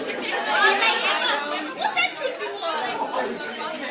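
Indistinct chatter of several students' voices talking at once, with no single speaker clear.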